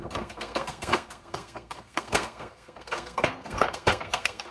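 Disposable aluminium foil pan being handled, giving an irregular run of crinkly clicks and taps.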